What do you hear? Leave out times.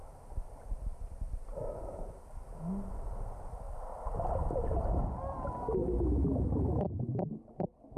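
Muffled underwater sound through an action-camera housing: low rumble and gurgling water with a few short warbling glides.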